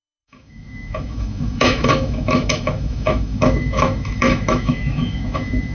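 Flat pliers clicking against a split pin as its legs are folded back on a propeller pitch-link axle: a run of light metallic clicks, about two to three a second, the first the loudest.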